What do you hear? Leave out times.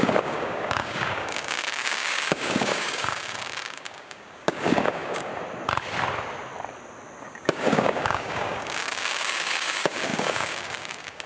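Magnus 'Stay in Your Lane' 54-shot consumer fireworks cake firing in sequence.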